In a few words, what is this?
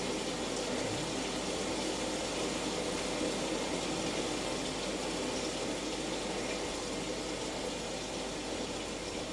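rain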